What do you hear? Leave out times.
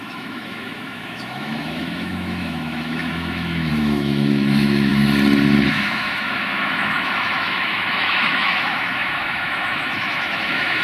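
GNR(I) V class 4-4-0 compound steam locomotive No.85 'Merlin' approaching under steam with a steady rumble.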